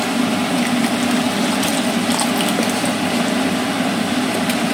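Blended watermelon juice poured from a mixer jar into a steel mesh strainer, the liquid splashing and draining through. A steady low hum underlies it.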